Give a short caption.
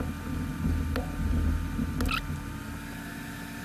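Small, scattered clicks and scrapes of hand tools and fingers on an opened smartphone as the glued-in battery is being pried out, over a steady low hum.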